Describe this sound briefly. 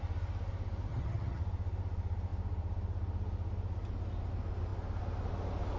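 Tuk-tuk's small single-cylinder engine running steadily with a rapid low putter, heard from inside the moving auto-rickshaw.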